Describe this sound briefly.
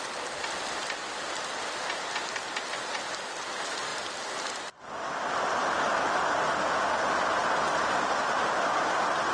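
Heavy wind-driven rain pouring down in a steady hiss, with scattered sharp ticks of drops.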